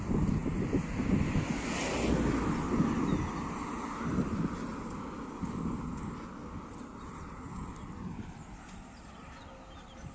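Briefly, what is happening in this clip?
Road traffic on a street.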